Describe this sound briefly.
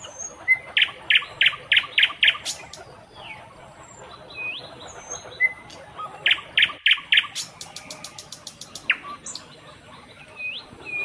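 Birds calling: quick runs of sharp chirps and short whistled notes that dip and rise, repeating throughout.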